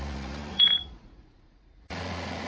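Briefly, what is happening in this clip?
Car engine running at low speed as the tyre rolls onto a thick glass ashtray.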